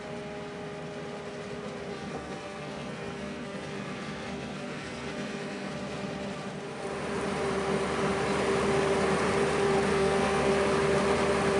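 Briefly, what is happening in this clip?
Claas Jaguar 970 self-propelled forage harvester chopping standing corn for silage and blowing it into a wagon alongside, with the towing tractor's engine in the mix: a steady loud machine drone with a held whine.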